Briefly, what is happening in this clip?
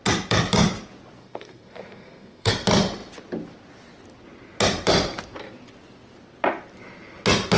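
Hammer striking the handle of a wide carpet chisel, driving its blade into the carpet edge where it meets tile.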